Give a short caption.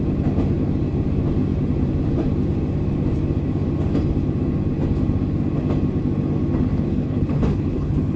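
Running sound of a JR Kyushu KiHa 40 8000-series diesel railcar, re-engined with a Komatsu diesel, heard from on board. The engine drones steadily while the wheels click now and then over rail joints.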